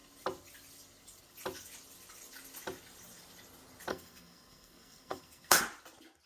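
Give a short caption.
Water running in a thin stream into a plastic bucket as a load.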